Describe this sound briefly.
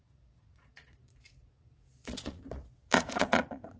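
A few faint clicks from a screwdriver working the small screw in the router's plastic casing.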